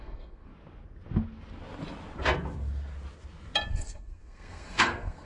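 Metal tools and fittings knocking and clinking: about four separate knocks, one about three and a half seconds in ringing briefly like struck steel, as a socket extension and hydraulic hose fittings are worked into place.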